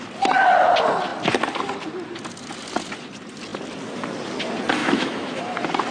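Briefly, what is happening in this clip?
Tennis rally on a clay court.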